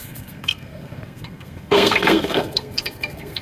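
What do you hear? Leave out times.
Metal drill parts clattering against a stainless steel bowl.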